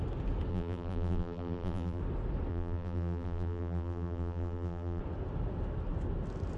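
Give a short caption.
Road noise inside a moving car's cabin: a steady low rumble of tyres and engine.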